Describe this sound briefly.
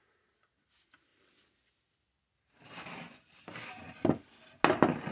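Plastic model parts handled and set down on a plywood board: rubbing and scraping.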